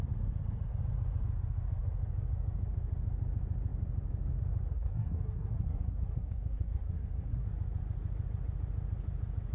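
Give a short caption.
Indian touring motorcycle's V-twin engine running at low speed in city traffic, a steady low rumble.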